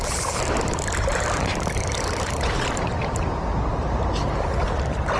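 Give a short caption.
Steady rush of wind on the microphone and river water flowing over shallows, with a few scattered small clicks.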